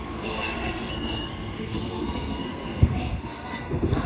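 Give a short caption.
Electric train pulling into a station platform: the wheels click over rail joints as it comes in, and its motor whine falls in pitch as it brakes.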